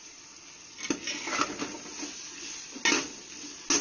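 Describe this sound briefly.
Minced beef frying in ghee in a metal cooker pot, sizzling steadily at the stage where the ghee has separated from the mince.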